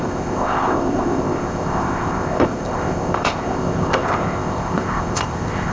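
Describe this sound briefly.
A steady low hum runs throughout, with a few sharp clicks and taps from locking pliers being released and a 3D-printed resin bullet mold being handled and opened.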